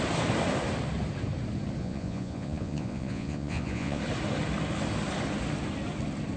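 Small sea waves breaking and washing up the sand beach, with wind buffeting the microphone. A wave breaks loudest about half a second in.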